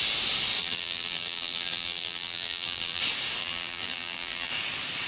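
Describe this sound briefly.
Small electric motor and propeller of a battery toy airplane, whirring loud and high-pitched.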